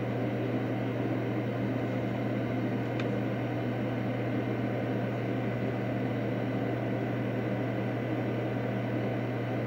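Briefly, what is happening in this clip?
Steady low hum with a faint even hiss, unchanging throughout.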